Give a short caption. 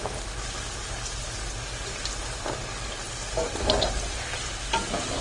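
Bananas frying in shallow oil in a nonstick pan, a faint steady sizzle with a few soft knocks now and then.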